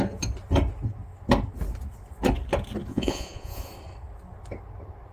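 Scattered sharp clicks and knocks of hands and a tool working the faucet's supply-line fittings under a bathroom sink, checking that they are tight, with a brief rustle a little past halfway.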